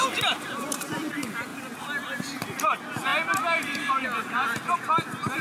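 Players and coaches shouting and calling across an outdoor football pitch during a drill, with a sharp thud of a football being kicked about two and a half seconds in.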